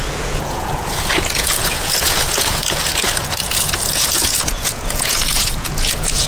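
Dry firewood sticks knocking and crackling as they are handled and bound into a bundle with a green leaf strip: a dense run of sharp snaps and rustles starting about a second in, over a steady low rumble.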